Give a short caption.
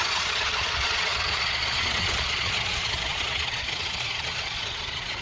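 Toy RC monster truck's motor and drivetrain whirring as it drives up a dirt bank.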